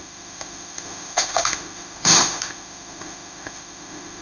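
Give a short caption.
Latch of a rugged plastic hard case being worked open: a few light handling clicks.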